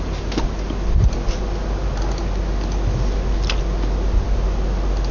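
A few faint, scattered clicks from someone working at a computer, over a low steady hum.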